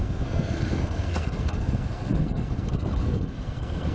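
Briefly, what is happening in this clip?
Honda CB500X's parallel-twin engine running at low, steady revs as the motorcycle rolls slowly along a dirt road.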